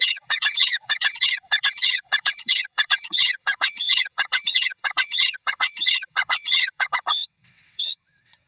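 Grey francolin calling: a loud, fast series of high-pitched, repeated short notes that stops about seven seconds in, followed by two single notes.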